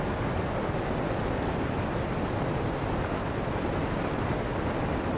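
Steady rush of the Suru river's whitewater running over rocks close by.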